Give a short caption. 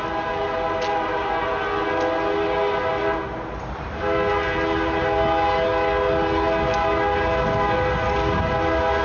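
A diesel freight locomotive's air horn, on a Union Pacific SD70M leading the train, blowing for the grade crossing.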